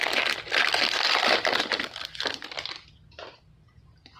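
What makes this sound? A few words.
foil wrapper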